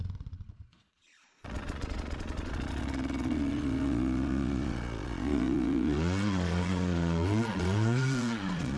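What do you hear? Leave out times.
Enduro motorcycle engines revving hard, pitch rising and falling with the throttle as a bike works through a stream crossing.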